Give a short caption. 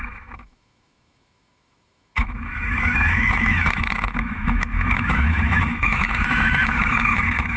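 Remote-controlled toy car's electric motor and gears whining loudly and close up, the pitch wavering up and down as it speeds up and slows.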